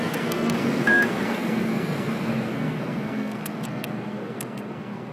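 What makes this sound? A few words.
vehicle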